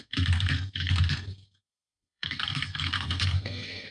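Typing on a computer keyboard: two runs of quick keystrokes with a short pause between them, entering a password and an email address.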